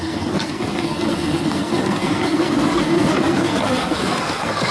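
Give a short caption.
The two stock brushed electric drive motors of a radio-controlled Peg Perego Power Wheels Jeep, wired in parallel on a Traxxas Summit speed controller, whine through their gearboxes as it drives.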